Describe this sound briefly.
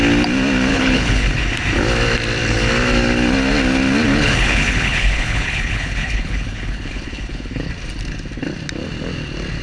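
KTM dirt bike engine running under load.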